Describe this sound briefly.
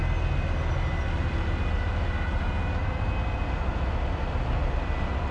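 Heavy tow truck's diesel engine running steadily close by.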